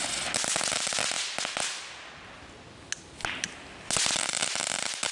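Weco Blitzknatterbälle, crackling ground fireworks, going off: a fast crackle of many sharp pops that dies away about two seconds in, a few lone pops, then a second dense burst of crackling about four seconds in.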